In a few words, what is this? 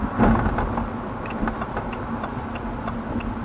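turn signal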